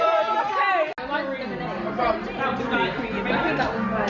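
Singing with held notes breaks off abruptly about a second in, followed by the overlapping chatter of several voices in a busy room.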